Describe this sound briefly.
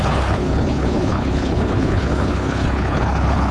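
Air-cooled surface-drive mud motor on a jon boat running under way.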